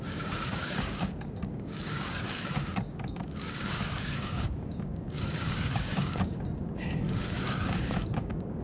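Wind rumbling on the camera microphone, with a hiss that comes and goes about every second or so.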